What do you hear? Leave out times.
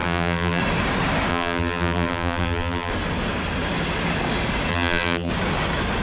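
Empty coal hopper cars of a freight train rolling past at close range.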